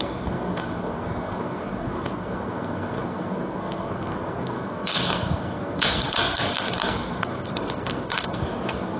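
Sharp plastic clicks and crackles from a new Samsung Galaxy A10s smartphone and its packaging being handled. One loud crackle comes about halfway through, then a quick run of clicks for about a second, a pair of clicks a little later and a few faint ticks near the end.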